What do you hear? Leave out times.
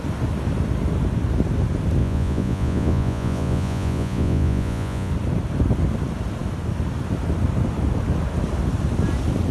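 Sea surf breaking and washing up the sand in a steady wash, with wind buffeting the microphone.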